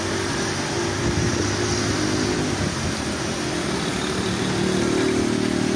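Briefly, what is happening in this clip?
Motor traffic on a rain-wet road: small engines of motorcycles and rickshaws running over a steady hiss.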